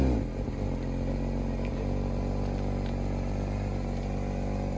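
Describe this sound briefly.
Porsche 992 GT3's 4.0-litre flat-six idling steadily as the car creeps backwards down trailer loading ramps.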